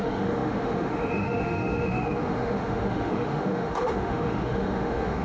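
HPLC autosampler sample pump running with a steady hum and faint squeaks that glide up and down in pitch. A sharp click about three and a half seconds in, and a louder squeal near the end.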